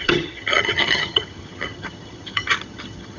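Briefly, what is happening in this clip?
A table knife sawing through toasted bread in an egg-and-avocado sandwich on a plate: rasping strokes with sharp clicks of the blade.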